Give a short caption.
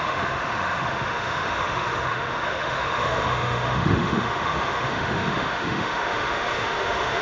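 Kubota M6040SU tractor's four-cylinder diesel engine running steadily under load while pulling a disc plough through stubble.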